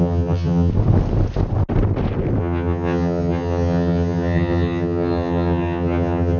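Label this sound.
wind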